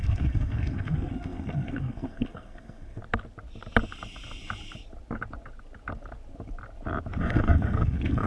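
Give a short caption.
Scuba diver breathing through a regulator.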